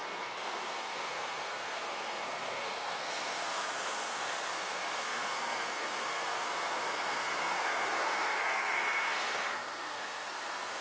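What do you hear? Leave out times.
Whitewater rapids of the Mad River rushing steadily. Two vehicles pass on the highway over it.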